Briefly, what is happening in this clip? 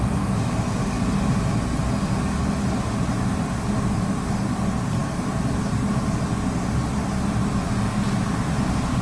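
Steady low rumble of background noise, with a few sharp clicks and knocks as small tools and parts are handled on a workbench.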